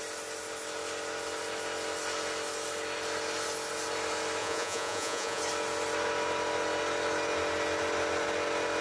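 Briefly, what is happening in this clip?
CNC router's rotary-tool spindle running steadily, its 5 mm end mill milling through 5 mm aluminium plate.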